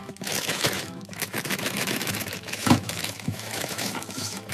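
Crinkling of a clear plastic polybag full of Lego bricks as it is handled and pressed flat, with a sharp click about three seconds in.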